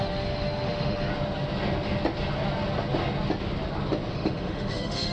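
Electric band saw for cutting fish running steadily with a low motor hum and blade whir. Scattered short knocks and clinks come from fish pieces being handled on the steel table.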